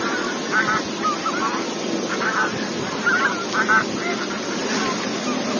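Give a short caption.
Wild geese honking faintly in the distance.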